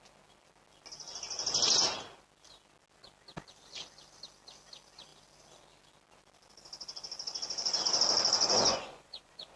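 A songbird singing, faint: two rapid high trills, each building in loudness over a second or two and stopping abruptly, each followed by a run of short high chirps.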